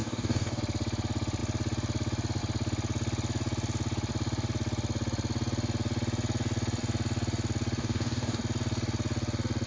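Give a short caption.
An engine running steadily at an even, idle-like speed.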